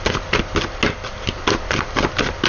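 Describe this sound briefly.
A deck of oracle cards being shuffled by hand.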